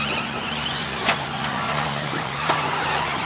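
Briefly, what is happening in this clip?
Radio-controlled off-road buggies running on a dirt track, their motors giving a high whine that rises and falls as they speed up and slow down. A few sharp knocks stand out over a steady low hum.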